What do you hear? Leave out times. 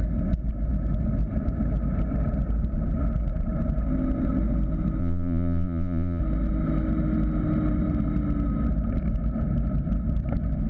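Wind rushing over the camera microphone of a GoPro Hero 3 on a descending mountain bike, together with the bike's tyres rolling on asphalt: a loud, steady rumble with a few small clicks from bumps in the road.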